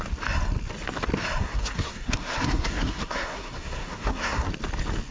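Commencal mountain bike rolling fast down rocky, loose-stone trail: tyres crunching and knocking over stones, with the bike rattling in irregular clatters over a steady low rumble.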